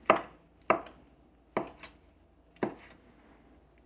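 Large kitchen knife chopping mozzarella into cubes on a wooden cutting board: four sharp knocks of the blade on the board, about a second apart, all within the first three seconds.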